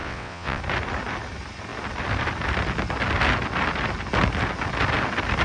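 Wind buffeting the microphone on a moving train, gusting unevenly over the low rumble of the running train.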